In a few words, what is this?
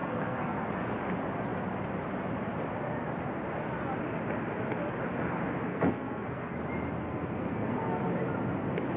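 traffic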